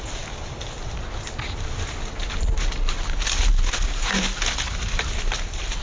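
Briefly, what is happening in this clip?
A dog searching through brush and leaf litter: leaves and twigs rustling and crackling and footsteps, with the dog panting. A heavy low rumble of wind and handling sits on the microphone throughout.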